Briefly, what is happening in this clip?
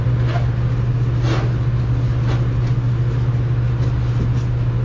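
A steady low mechanical hum, like a fan or motor running, with scattered light clicks and knocks from hand work.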